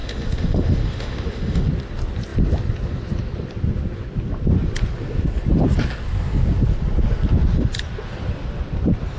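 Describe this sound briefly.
Wind gusts and handling bumps on the microphone.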